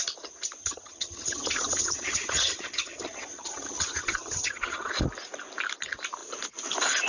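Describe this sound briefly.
Close-miked wet chewing and lip smacking of a person eating rice and spicy curry by hand, with many small mouth clicks.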